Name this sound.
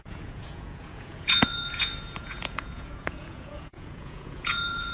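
call bell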